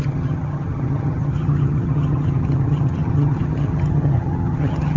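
A boat motor running steadily with a low, even hum.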